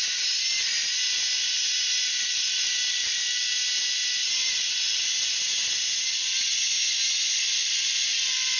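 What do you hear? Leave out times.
Scattered knocks and clicks of wood being handled.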